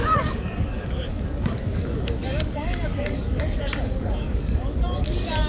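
Players and spectators calling out on a football pitch over a steady low rumble, with a sharp knock about one and a half seconds in and several fainter clicks.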